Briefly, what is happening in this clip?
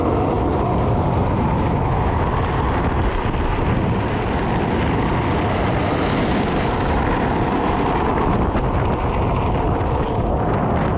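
Steady wind noise on a GoPro microphone at downhill speed, over the rumble of freebord wheels rolling on asphalt.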